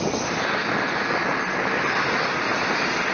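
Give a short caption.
Steady rushing noise of aircraft engines running.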